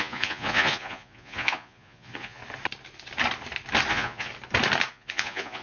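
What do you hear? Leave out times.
Plastic packaging crinkling and rustling as a meal-kit pouch and its clear inner bags are handled and opened, with many small clicks.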